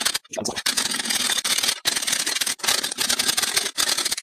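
Wooden doming mallet rapidly tapping a sheet-metal repair panel held over a dolly in a bench vise, forming an internal radius. The blows come in quick runs broken by short pauses.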